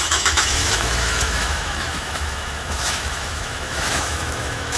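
Cardboard box flaps and bubble wrap being handled, with short crinkles and rustles, over a steady low rumble.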